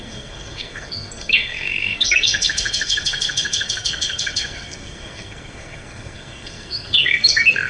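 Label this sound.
flamingo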